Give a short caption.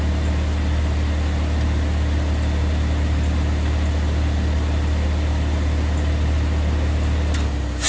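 2012 Bryant heat pump outdoor unit running with a steady low hum.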